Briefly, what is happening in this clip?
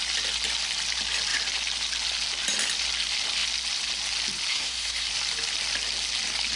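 A few light clicks from a small pot lid being handled.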